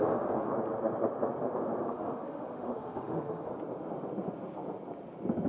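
Thunder: a sudden loud clap that rolls on as a long rumble, slowly dying away. Two sharp clicks near the end.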